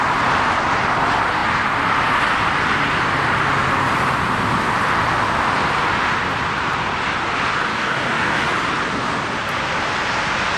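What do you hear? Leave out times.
Airbus A330-200 jet engines heard as a steady rushing noise, with no breaks, from the landing roll through taxiing.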